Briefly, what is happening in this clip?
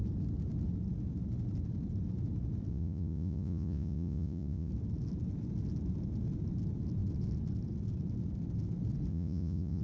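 Steady low rumble of an Airbus A330's jet engines and rushing air, heard from inside the passenger cabin while the airliner climbs after takeoff.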